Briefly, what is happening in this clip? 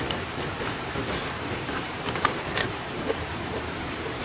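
Scattered sharp little clicks and smacks of someone eating chicken by hand, tearing meat off the bone and chewing, at irregular intervals over a steady faint background hiss.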